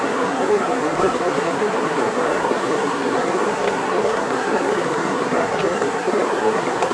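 Metal lathe running steadily with its chuck spinning, a continuous machine hum with a few faint light ticks about halfway through and later.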